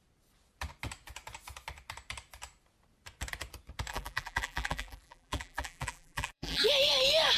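Computer keyboard typing, a run of irregular keystrokes several a second for about six seconds. About six seconds in, it gives way abruptly to a louder outdoor recording of a high, wavering voice with crickets chirping.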